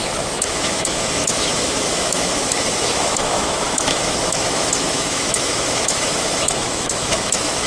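Hummingbird giving sharp, high chip calls at uneven intervals, about one to two a second, over a faint steady hiss.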